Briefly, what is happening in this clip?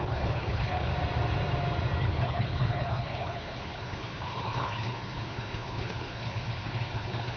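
Boeing 757-200 jet engines whining over a steady rush as the airliner rolls along the runway.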